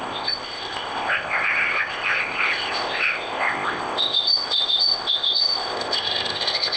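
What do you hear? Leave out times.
Songbirds singing and chirping over a steady hiss.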